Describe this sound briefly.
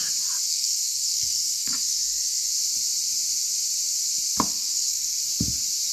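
A kitchen knife clicks and knocks on a plastic cutting board while raw chicken thighs are trimmed.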